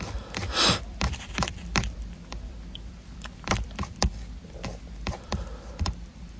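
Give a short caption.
A series of irregular soft clicks and taps close to the microphone.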